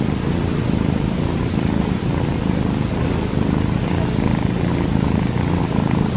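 Tabby kitten purring, a faint, steady, low purr, as it is stroked on the head.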